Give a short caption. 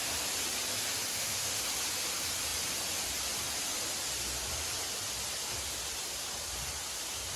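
Steady rushing of a waterfall, water pouring onto rock.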